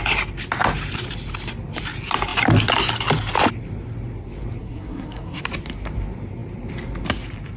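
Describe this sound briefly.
Product packaging being opened by hand: tearing and crinkling of wrapping, broken by irregular sharp clicks and knocks.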